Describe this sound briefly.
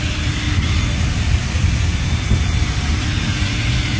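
Cordless drill spinning a foam pad against a plastic headlight lens: a steady hiss from the pad rubbing, with a faint high whine from the drill motor.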